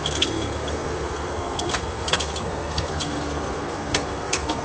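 Light, scattered clicks and knocks of wooden beehive frames being handled and lifted out of a honey super.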